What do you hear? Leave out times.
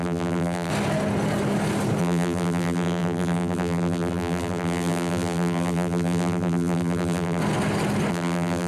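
Volvo EC290C excavator's diesel engine running steadily while its demolition attachment tears into a tiled roof. Crunching and clattering of breaking roof tiles and masonry comes and goes over the engine hum.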